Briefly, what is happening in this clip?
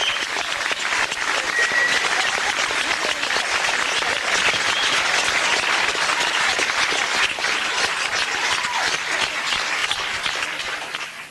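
Audience applauding, with a few shouts rising over the clapping.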